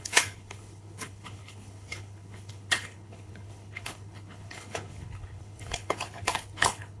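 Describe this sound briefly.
Packaging being handled: a cardboard retail box opened, a paper manual leafed through, and small items set down on a cutting mat, heard as scattered taps, clicks and paper rustles.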